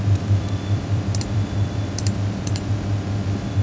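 Computer mouse button clicks, three in about a second and a half, each a quick double tick of press and release, over a low hum.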